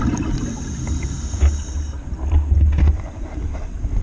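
Scuba diver's breathing heard underwater: a thin hiss through the regulator for about a second and a half, then low rumbling, gurgling surges of exhaled bubbles in the second half.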